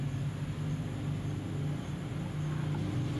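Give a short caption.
A motor vehicle's engine running close by.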